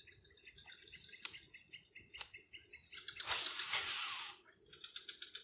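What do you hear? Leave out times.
Steady, high-pitched chorus of insects, crickets among them, with rapid chirping trains.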